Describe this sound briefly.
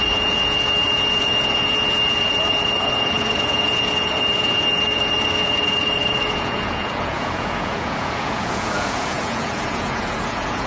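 Zayer CNC milling machine cutting metal under coolant.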